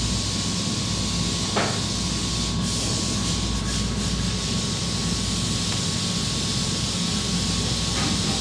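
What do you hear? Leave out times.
Steady hiss and rumble of a street-food kitchen, with a few sharp knocks.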